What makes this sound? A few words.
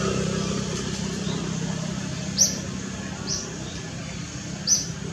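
bird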